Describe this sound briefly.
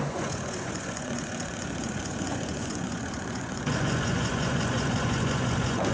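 A 4x4 vehicle's engine revving and labouring as it drives through heavy sand. The sound comes in several short clips that cut abruptly.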